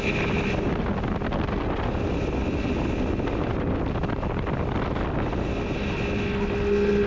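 Outboard-powered speedboat running under way: a steady engine drone beneath heavy wind noise on the microphone, the engine tone growing louder about six and a half seconds in.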